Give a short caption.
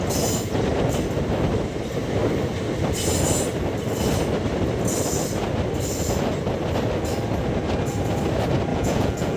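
Indian Railways express train running along the track: a steady, loud rumble of wheels on rails.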